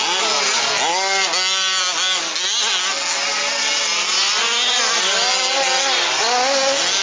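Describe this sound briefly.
Several 1/5-scale 4WD RC trucks' small two-stroke petrol engines racing, with overlapping buzzing engine notes that rise and fall in pitch as they rev up and ease off.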